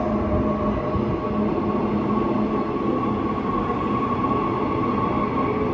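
Transperth B-series electric multiple-unit train running, a steady rumble with several steady whining tones from its drive over it. There is a brief click about five and a half seconds in.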